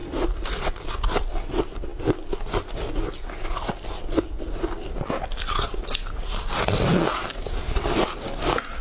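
A person biting into and chewing a crunchy purple snack with a granular coating: a dense run of close, loud crunches, heaviest in the middle of the stretch.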